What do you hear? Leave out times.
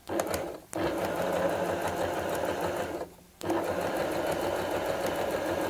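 Household electric sewing machine stitching a seam.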